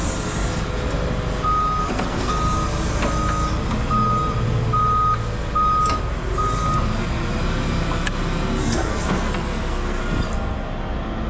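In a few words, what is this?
forklift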